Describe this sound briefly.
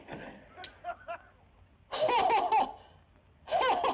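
A person laughing in several separate bursts with wavering pitch.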